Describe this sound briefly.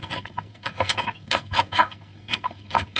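Large kitchen knife chopping carrot on a wooden cutting board.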